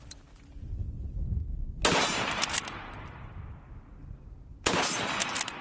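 Two rifle shots from a 1901 Mauser Gewehr 98 in 8mm Mauser, the first about two seconds in and the second nearly three seconds later, each echoing and fading away over a second or more. Each shot is followed by a few quick metallic clicks as the bolt is worked to chamber the next round.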